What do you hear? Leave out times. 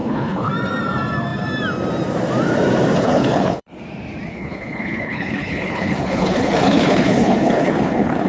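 Dominator, a floorless steel roller coaster, with a train running through its vertical loop: a loud rumble of the train on the track, with high gliding cries over it that are typical of riders screaming.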